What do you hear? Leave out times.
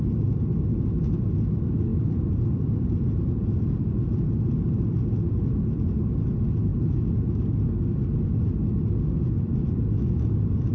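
Boeing 737-800's CFM56-7B engines at takeoff thrust during the takeoff roll, heard inside the cabin over the wing as a loud, steady low roar with the rumble of the wheels on the runway.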